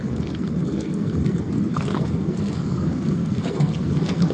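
Steady low wind rumble on the microphone, with faint, irregular small splashes and ticks from a dog wading in shallow lake water.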